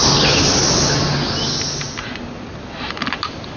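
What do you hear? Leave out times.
Outdoor ambience with birds.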